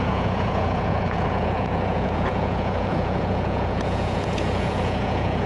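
Steady drone of a vehicle engine running, with a constant low hum under an even rushing noise and a few faint ticks.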